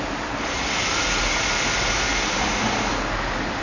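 A person breathing audibly: one long, hissing breath swells in about half a second in and fades near the end, over a steady background hiss.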